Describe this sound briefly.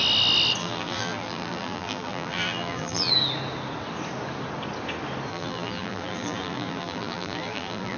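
Wild songbirds calling and singing over a steady low background noise.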